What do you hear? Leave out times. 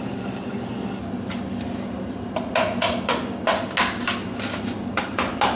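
A kitchen knife pressed through a sheet of setting dalgona, Korean honeycomb sugar candy.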